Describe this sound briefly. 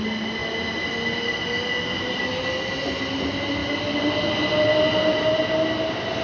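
Southeastern Electrostar electric multiple unit pulling away from the platform.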